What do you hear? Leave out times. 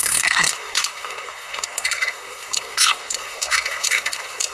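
Irregular sharp metal taps and clicks, with short rasping bursts between them, from hand tools on a French-built Ford flathead V8. The valves being tapped are two that are stuck open.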